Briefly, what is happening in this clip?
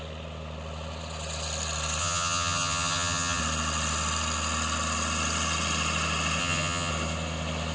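A 1990 John Deere 4955 tractor's six-cylinder diesel engine idling steadily.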